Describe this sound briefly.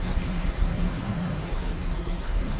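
Steady road traffic: the rumble of cars, buses and trucks passing close by, with two louder hissing rushes of passing vehicles in the later part.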